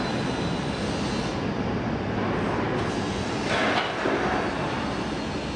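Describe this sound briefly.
Building-site din.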